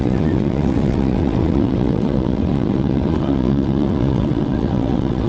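Boeing 737-800 cabin noise during the landing roll-out, heard beside the wing: a loud, steady, low rumble from the CFM56 engines and the wheels running on the runway.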